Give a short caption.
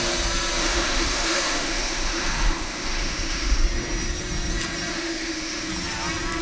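Steady electric propeller hum of small radio-controlled aircraft flying overhead, holding an even pitch, with uneven low rumble on the microphone.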